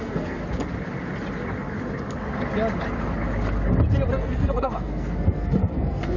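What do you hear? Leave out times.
A vehicle engine running with a steady rumble, heard from inside the vehicle.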